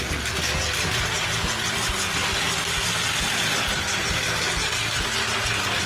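Plarail Keisei 3000 series toy train, battery-motored, running laps of its plastic track: a steady, smooth motor whir with frequent small clicks of the wheels over the track.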